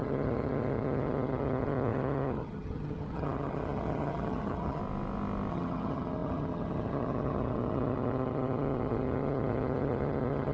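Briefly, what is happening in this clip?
2023 Honda Grom's single-cylinder four-stroke engine, fitted with an aftermarket exhaust, running steadily under way as heard from the rider's position.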